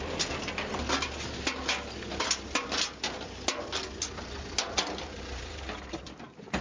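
UAZ Bukhanka van driving over a bumpy meadow: a low engine rumble with frequent knocks and rattles from the body and load. The rumble drops away about a second before the end.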